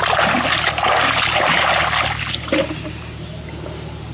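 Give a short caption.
Shallow floodwater splashing and sloshing as a person wades and churns it by hand. The water comes in bursts of rapid splashes, with quieter trickling in between.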